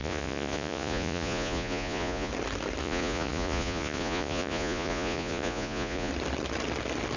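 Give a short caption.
Heavy downpour.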